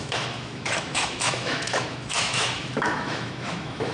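Scattered sharp clicks and light knocks of tools and parts being handled around a car's engine bay.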